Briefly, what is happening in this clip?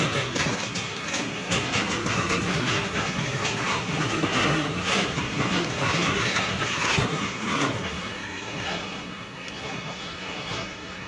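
Freight train wagons rolling past, wheels clacking steadily over rail joints and points with a rumbling undertone.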